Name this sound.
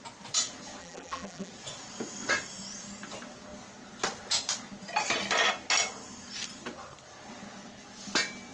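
metal tools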